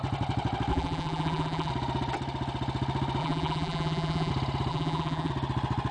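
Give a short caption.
1967 BSA 350 single-cylinder four-stroke motorcycle engine running and pulling away, its pitch rising and falling with the throttle.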